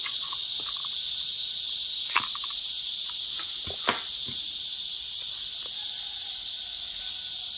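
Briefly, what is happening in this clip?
Soft clicks and light crinkles of a folded-paper crown being handled as small bead flower decorations are pressed onto it, over a steady high hiss.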